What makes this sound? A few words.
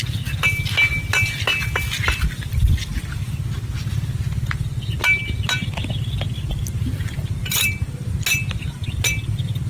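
fishing net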